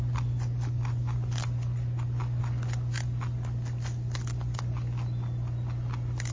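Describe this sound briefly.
Rabbits biting and chewing crunchy raw cabbage.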